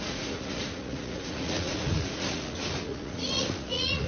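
Thin plastic wrapping on a vacuum-packed foam mattress rustling and crinkling softly as it is handled, with a few low thuds about two seconds in. Children's voices sound in the background, with one short high call shortly before the end.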